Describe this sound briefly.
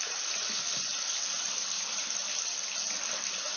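Bathtub faucet running in a steady stream into the tub, the water splashing over an athletic shoe held under it.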